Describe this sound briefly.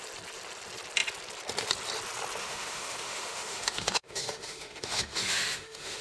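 Sugar syrup bubbling and sizzling in a metal wok as fried taro sticks are stirred through it with a metal spatula, with a few sharp taps of the spatula on the wok.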